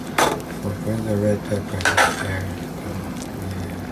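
A metal utensil stirring a pot of soup and clinking against the pot. There is one knock about half a second in, then two sharper clinks a little past two seconds, which are the loudest sounds.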